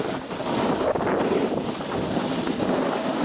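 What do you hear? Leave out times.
Steady rushing noise of wind buffeting the microphone and skis hissing through deep powder snow on a downhill run, swelling and dipping as the skier turns.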